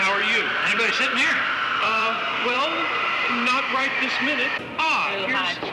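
Indistinct talking, voices going back and forth over a steady background noise.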